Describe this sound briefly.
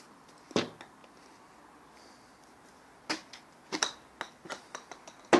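Irregular sharp clicks and knocks, about a dozen, spaced unevenly over a low hiss.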